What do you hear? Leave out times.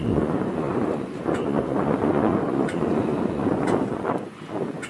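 Class 60 diesel locomotive hauling a loaded stone train towards the listener, its engine and the rolling wagons making a steady rumble.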